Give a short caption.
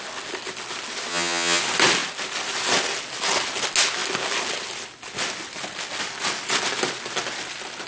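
Bubble wrap and plastic packaging crinkling and rustling as they are pulled off a wrapped book by hand, with many sharp crackles and a couple of short pauses.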